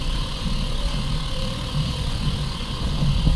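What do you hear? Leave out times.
Steady rumbling noise of riding a bicycle: wind buffeting the microphone over the hiss of tyres rolling on the path.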